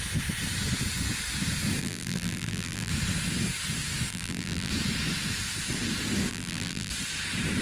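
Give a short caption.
Steady, loud hiss of steam escaping from LMS Hughes 'Crab' 2-6-0 steam locomotive 13065, with its cylinder drain cocks open and blowing.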